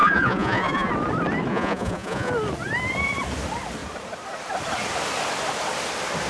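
Riders screaming and yelling in rising and falling cries as a log-flume boat runs down its drop, then water rushing and splashing around the boat from about halfway on, with wind buffeting the microphone.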